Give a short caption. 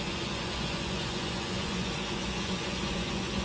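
Salt cod and olive oil sizzling gently in a nonstick frying pan as the pan is swirled to emulsify the pil-pil sauce.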